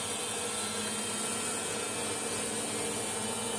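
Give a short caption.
Logosol B751 Pro band sawmill running steadily, its blade cutting lengthwise through a large spruce log.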